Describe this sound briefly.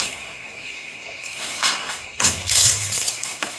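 Irregular sharp snaps, crackles and rustling, over a steady high-pitched insect drone.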